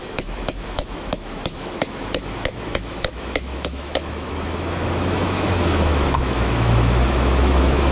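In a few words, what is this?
knife tapping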